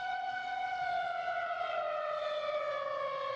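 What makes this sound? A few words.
tornado siren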